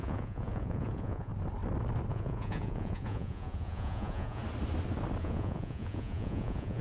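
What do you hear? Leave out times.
Bobsled coaster car running fast on tubular steel track: a loud, steady low rumble with rattles from a rough ride, mixed with wind buffeting the microphone.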